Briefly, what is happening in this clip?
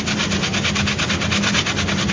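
A cloth is rubbed briskly back and forth over a bicycle saddle, scrubbing off a screen-printed logo with repellent lotion.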